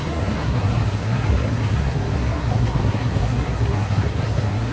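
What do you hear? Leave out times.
Steady low hum of a hawker-stall kitchen, with faint voices in the background.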